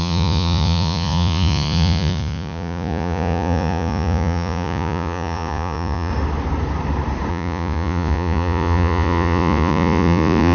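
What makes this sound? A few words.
truck engine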